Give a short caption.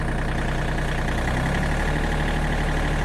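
John Deere 3025E compact tractor's three-cylinder diesel engine running at a steady idle of about 1,200 rpm.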